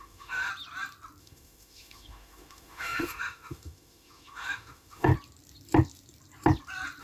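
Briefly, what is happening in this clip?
Kitchen knife slicing bananas on a thick wooden log board.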